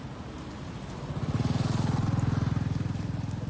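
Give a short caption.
Traffic passing on the road: two motor vehicles drive by one after the other.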